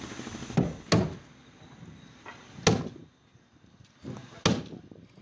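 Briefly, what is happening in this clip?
Corded handheld electric grinder-cutter running and cutting into fibreglass and wood in two long bursts.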